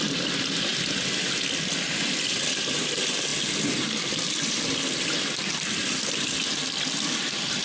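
Kitchen faucet running steadily onto a gutted trout held in the stream, water splashing off the fish into a stainless steel sink as it is rinsed out after gutting.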